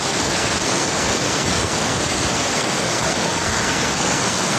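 Waterfall: a loud, steady rush of falling water that does not change.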